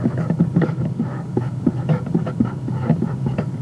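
Felt-tip wet-erase marker writing on a white surface: an irregular run of short, scratchy pen strokes, several a second, over a low steady hum.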